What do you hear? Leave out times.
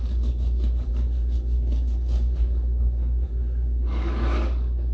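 Serrated bread knife sawing through the crisp crust of a dense brown-bread loaf on a wooden cutting board: a quick run of short strokes, a longer rasp.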